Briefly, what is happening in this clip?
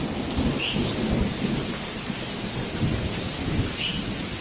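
Steady rain.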